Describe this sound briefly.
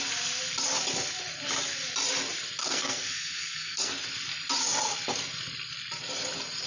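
Boiled macaroni and vegetables sizzling in oil in an aluminium kadhai while a spatula stirs them.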